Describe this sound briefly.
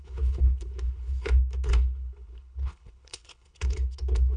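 3.5-inch hard drives being handled and slid into a NAS's drive bays: a busy run of plastic-and-metal clicks, scrapes and knocks over low thuds.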